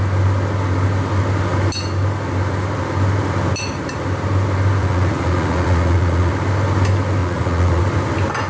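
Broth boiling hard in a large wok over a steady low hum. Sharp metallic clinks sound three times: about two seconds in, about four seconds in, and near the end.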